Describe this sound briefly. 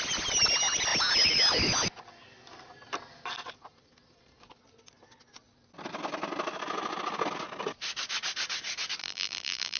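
Sandpaper rubbed by hand over cured fiberglass, in several spells of quick strokes.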